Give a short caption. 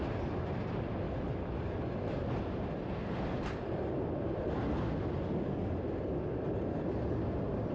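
Passenger train running on the rails: a steady, loud rumble of wheels and carriage with a few sharp clicks, as it crosses a steel truss bridge.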